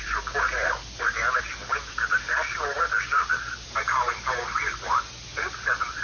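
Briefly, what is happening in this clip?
A tinny, narrow-band voice from a tablet's small speaker reading out an Emergency Alert System tornado warning, over a steady low hum.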